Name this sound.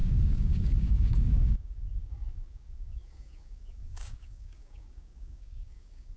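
wind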